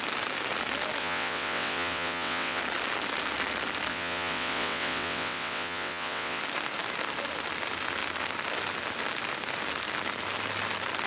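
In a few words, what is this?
rain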